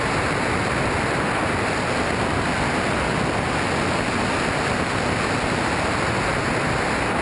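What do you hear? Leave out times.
Steady rush of air and motor noise heard by a camera riding on a radio-controlled aircraft in flight.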